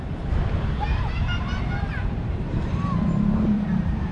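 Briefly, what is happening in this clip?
Street ambience: a steady low rumble of road traffic.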